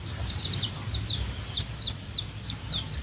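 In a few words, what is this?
chicks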